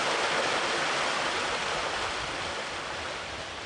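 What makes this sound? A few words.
stream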